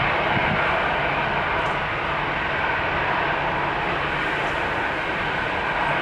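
Boeing 737-700 BBJ's twin CFM56-7B turbofan engines running steadily at low taxi power as the jet taxis, a constant jet rush without any change in thrust.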